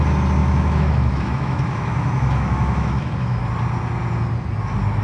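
Diesel engine of a small harbour ferry running with a steady low drone, easing slightly about one and a half seconds in.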